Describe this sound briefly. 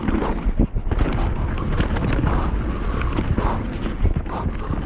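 Mountain bike descending a rough trail of wet dirt and rock: continuous tyre noise with the bike's chain and parts rattling and clattering over bumps, and wind rumbling on the camera microphone.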